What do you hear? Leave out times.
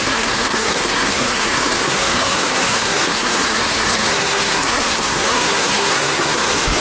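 Shallow creek running steadily over gravel and rocks beneath a log footbridge.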